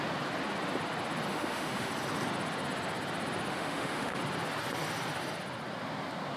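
Steady rushing outdoor background noise with no engine running, and two short sharp clicks about four and four and a half seconds in.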